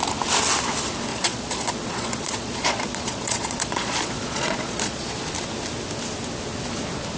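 Kitchen scissors snipping through a thick leather strap in short, irregular cuts, rounding off its end.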